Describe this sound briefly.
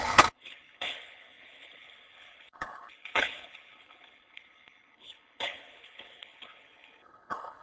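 Skateboard wheels rolling on concrete, broken by several sharp, loud board pops and landing slaps.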